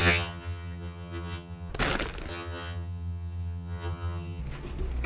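A rolled diamond-painting canvas and its paper and plastic wrapping being handled, crinkling loudly for the first half second, then softer rustles with a short crackle about two seconds in.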